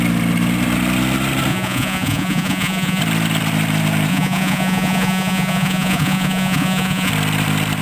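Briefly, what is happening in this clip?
Motorized hang glider trike's engine and pusher propeller running steadily at low power while the trike rolls on the ground, its pitch rising briefly a few times as the throttle is opened a little.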